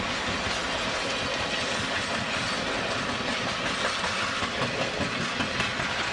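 Railroad passenger coaches rolling past at speed: a steady rumble of wheels on rail, with a run of clicks over the rail joints near the end.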